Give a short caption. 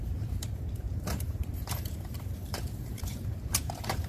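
Scattered light clicks and taps from small electrical fittings being handled and threaded together by hand, about nine, irregularly spaced, over a steady low rumble.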